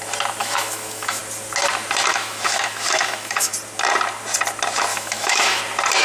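Manual gearbox from a Mercedes 250 diesel, out of the car, with its input shaft turned by hand: irregular clicking and rattling from inside the case, coming in uneven clusters. It is the sign of internal damage, something inside the transmission that is not happy.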